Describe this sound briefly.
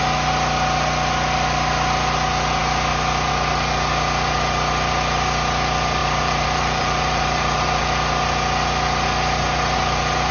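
Champion 9200-watt portable generator's single-cylinder engine running at a steady, even speed.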